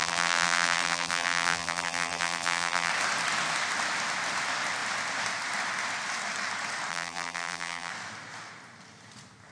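Audience applauding steadily, dying away over the last two or three seconds.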